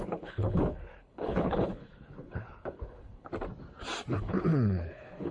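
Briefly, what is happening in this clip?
Lightweight carbon/kevlar solo canoe being hoisted onto the shoulders.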